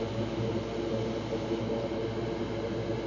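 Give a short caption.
Hot air rework station blowing a steady whir at low airflow while it heats a capacitor to reflow its solder.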